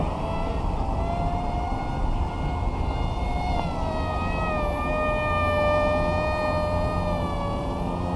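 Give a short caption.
Electric motor and Gemfan Hurricane 3018 propeller of a small RC model F-22 whining overhead. Its pitch shifts up and down with the throttle.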